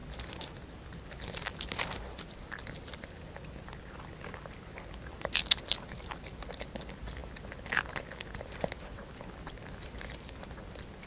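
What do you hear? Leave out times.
Poodle biting and chewing a salt-free dried big-eyed herring (디포리) right at the microphone: irregular crisp crunches and crackles of the dry fish.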